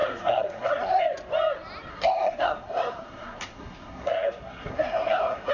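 A group of band members shouting a chant in unison: short, loud syllables about three a second, with a brief pause about halfway through.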